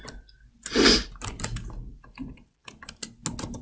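Typing on a computer keyboard: a run of quick, light key clicks, with a brief rush of noise about a second in.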